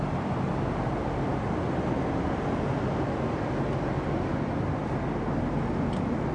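Steady roar of a jet airliner's cabin in flight, the even rush of engine and airflow noise heard from a passenger seat.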